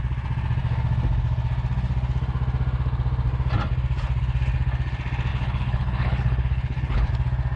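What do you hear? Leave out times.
The Woodland Mills HM130MAX portable bandsaw mill's gas engine runs steadily.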